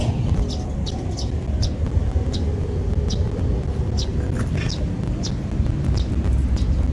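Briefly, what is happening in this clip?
A bird chirping.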